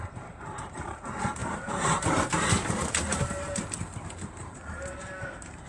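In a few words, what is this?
horse hooves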